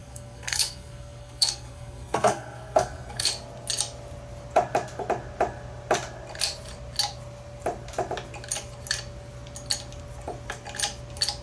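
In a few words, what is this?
hydraulic jack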